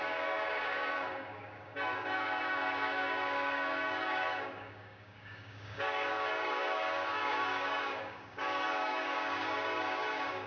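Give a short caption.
EMD SD70ACe diesel locomotive sounding its air horn in a series of long blasts as it approaches, over the low drone of its engine.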